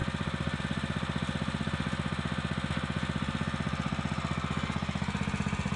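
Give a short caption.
The YA-OKE 7.0 HP petrol water pump's single-cylinder four-stroke engine running steadily at a constant speed on its first test run. The sound is smooth and even, with no change in pace.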